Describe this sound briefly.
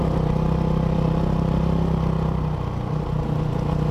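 Motorcycle engine running under way, its pitch shifting with the throttle, heard across short clips that end abruptly.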